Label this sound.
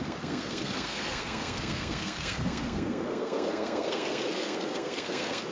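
wind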